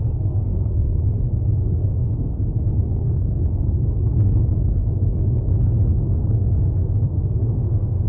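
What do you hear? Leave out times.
A car driving steadily at speed on a highway: a loud, even, low rumble of road, tyre and wind noise that holds without change.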